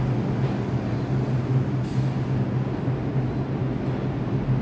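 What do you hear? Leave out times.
Steady low hum and rumble of New York City subway trains in an underground station, one standing at the platform and another approaching down the track.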